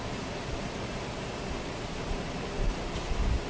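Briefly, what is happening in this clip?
Steady hiss of classroom room noise.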